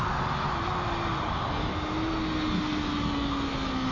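2018 Kawasaki ZX-6R's inline-four engine running at speed on track, its note falling slowly as the bike rolls into a corner. Heavy wind rush on the microphone underneath.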